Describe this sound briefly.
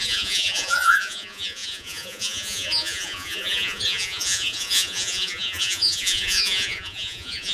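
A flock of aviary parrots, African grey parrots and smaller green parakeets, chattering and squawking.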